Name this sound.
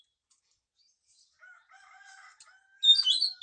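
thrush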